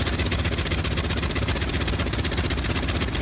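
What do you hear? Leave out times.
Polikarpov I-16's nine-cylinder radial engine running steadily.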